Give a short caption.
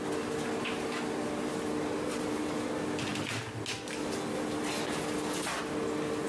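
Shop-interior ambience: a steady machine hum with scattered sharp clacks and knocks.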